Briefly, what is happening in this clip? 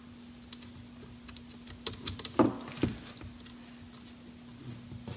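Small electric motor of a BMW E30 power antenna running on battery power, a faint steady hum as its gear draws the toothed mast cable in, with scattered clicks from the wires and parts being handled.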